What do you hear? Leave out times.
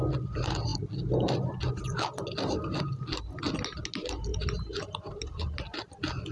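Close-miked mouth sounds of someone chewing a spoonful of thick brown paste with lips closed.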